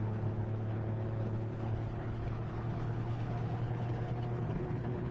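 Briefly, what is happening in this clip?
Steady engine drone and road noise heard inside a car's cabin while cruising at highway speed, an even low hum with overtones under a hiss.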